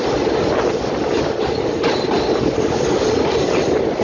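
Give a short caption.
Passenger train running, heard from aboard.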